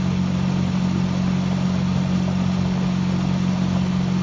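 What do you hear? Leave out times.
Small motor pushing a canoe along at a steady throttle, a constant loud drone that holds one pitch throughout.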